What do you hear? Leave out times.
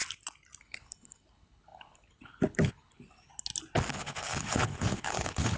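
A person eating with her fingers close to the microphone: chewing and crunching with many short clicks.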